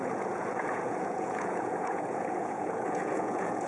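Steady rushing noise of a boat moving slowly through icy water, with a few faint ticks.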